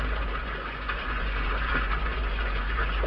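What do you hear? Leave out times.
Steady low electrical hum and hiss from a security camera's microphone.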